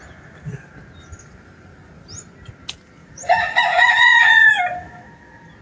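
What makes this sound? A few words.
rooster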